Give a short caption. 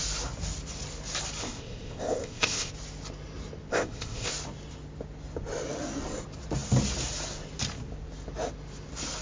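Pencil scratching on paper as lines and arcs are sketched freehand.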